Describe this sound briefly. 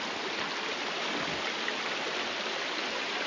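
Small mountain stream running over a rocky bed: a steady rushing and babbling of water.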